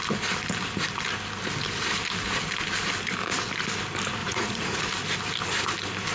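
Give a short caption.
Newborn Jack Russell Terrier puppies and their mother shifting on bedding: faint rustling with many small clicks and a few louder rustles.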